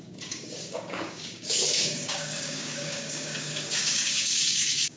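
Water running from a bathroom tap into a sink, starting with a sudden gush about two seconds in and stopping shortly before the end.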